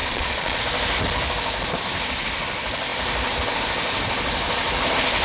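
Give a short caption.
Passenger train running at speed, heard from inside the coach at the window: a loud, steady noise of wheels on rails and the moving carriage.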